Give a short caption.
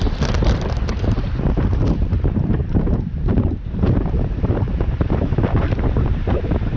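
Heavy wind buffeting the microphone of a camera moving with a group of road bikes: a dense, steady low rumble.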